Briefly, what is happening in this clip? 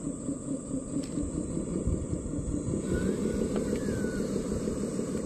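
Radio-controlled model tipper dump truck running, a steady mechanical drone with a regular low pulsing and a thin high whine, as it works with its bed tipped up.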